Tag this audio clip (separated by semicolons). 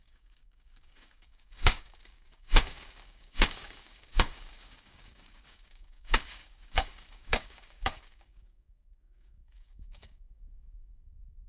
Dry; Flowers; Crunch; Break